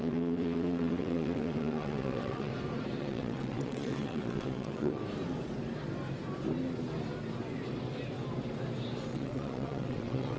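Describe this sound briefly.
A car engine idling steadily with an even low hum, with people talking over it.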